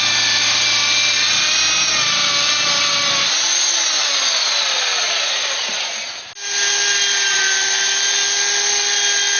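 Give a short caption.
Corded electric drill running under load against a steel brake backing plate, its motor pitch sliding up and down as the pressure changes, with a couple of brief breaks.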